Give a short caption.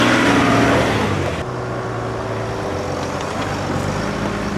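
Mercedes-Benz G-Class SUV driving an off-road trail.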